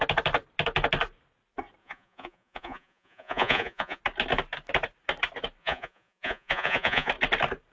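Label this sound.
keyboard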